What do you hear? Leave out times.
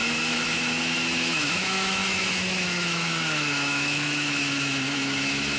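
Pit bike's small single-cylinder engine at full riding speed, its pitch climbing and falling again and again as the rider accelerates, shifts and slows for corners, with several sudden breaks in pitch. A steady high whine runs underneath throughout.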